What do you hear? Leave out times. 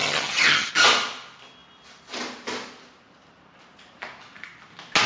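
A cardboard carton being unpacked.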